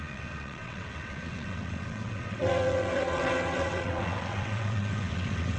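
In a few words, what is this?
freight train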